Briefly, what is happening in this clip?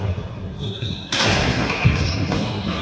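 Badminton rally in a large hall.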